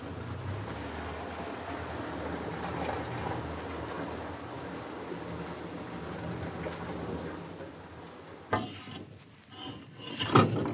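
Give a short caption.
Small oyster boat under way: its engine running with a low steady hum under the rush of water and wind.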